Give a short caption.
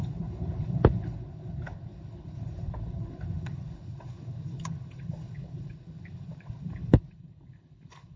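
Low, steady road rumble of a car heard from inside the cabin while driving, with scattered sharp clicks and knocks.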